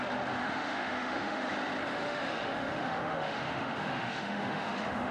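Sportsman stock cars' V8 engines running hard as they race around the oval track, a steady, loud engine drone of several cars together.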